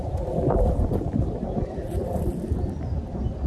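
Wind buffeting a handheld phone's microphone, an uneven low rumble, with handling noise and a louder bump about half a second in as the phone is turned round.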